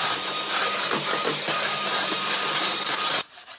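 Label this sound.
electric motor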